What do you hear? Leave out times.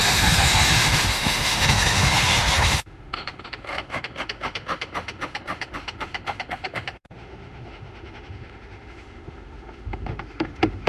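Car-interior detailing noises across several quick cuts: two loud bursts of hiss, a brush scrubbing with rapid scratchy strokes, and a corded cleaning machine running with a steady hum.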